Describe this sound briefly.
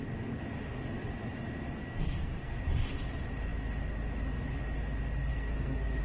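Bus interior while riding.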